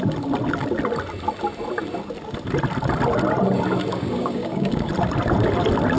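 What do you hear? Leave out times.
Underwater scuba sound.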